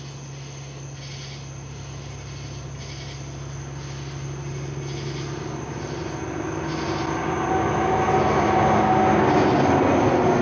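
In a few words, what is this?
vehicle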